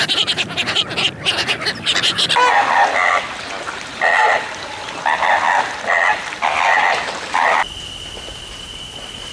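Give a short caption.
Several short nature recordings in turn.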